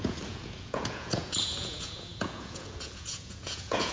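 Indoor hard-court tennis rally: a tennis ball struck by racquets and bouncing on the court, a string of sharp pops and thuds echoing in the hall, with a sharp sneaker squeak about one and a half seconds in.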